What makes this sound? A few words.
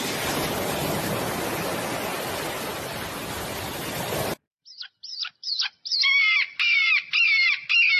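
hawk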